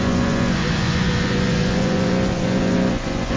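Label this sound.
race car engine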